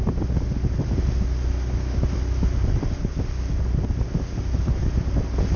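Wind buffeting the microphone over a small open boat under way: its motor runs as a steady low hum while the hull knocks and splashes through the water in quick irregular slaps.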